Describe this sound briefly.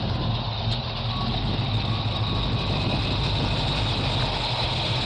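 Pontiac Trans Am's 455 V8 running at a steady idle, loud and even.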